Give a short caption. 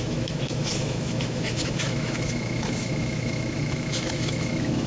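Scattered light clicks and rustles of a cardboard toy box being handled, over a steady low hum.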